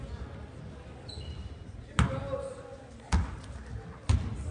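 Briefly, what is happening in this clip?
A basketball being dribbled on a hardwood gym floor, with repeated sharp bounces ringing in a large hall, and voices talking and calling throughout.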